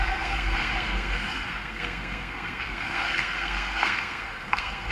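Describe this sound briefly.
Ice hockey skates scraping and carving on the ice around the goal crease, with several sharp clacks of sticks and puck.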